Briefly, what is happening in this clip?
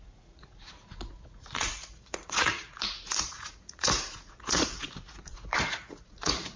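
Slime being stretched, squeezed and kneaded by hand, giving sticky clicks and pops.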